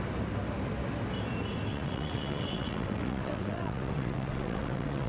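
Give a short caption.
Busy street noise: steady traffic rumble with indistinct voices.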